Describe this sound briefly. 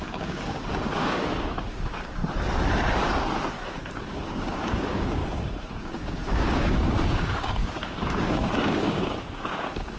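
Skis scraping and hissing over chopped-up packed snow through linked turns.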